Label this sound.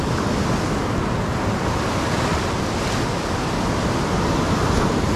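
ocean waves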